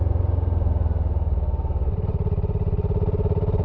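BSA Gold Star 650's single-cylinder engine running steadily while the bike is ridden along, its exhaust a fast, even beat.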